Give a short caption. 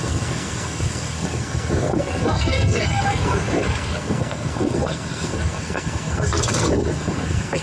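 Van engine and road noise inside the cab while driving at highway speed, a steady low rumble.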